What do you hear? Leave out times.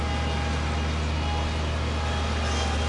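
Bobcat MT55 mini track loader's diesel engine running steadily as the machine digs and drives on its rubber tracks.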